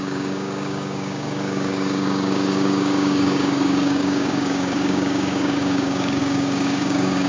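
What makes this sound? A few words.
engine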